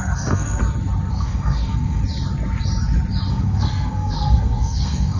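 A bird chirping repeatedly, a run of short falling chirps about two a second that starts about a second in, faint over a steady low background rumble.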